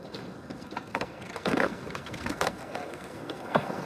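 Skateboard wheels rolling on a hard court, broken by a few sharp board clacks and slams on the ground and wooden obstacles, the loudest near the middle. Voices of skaters chatter in the background.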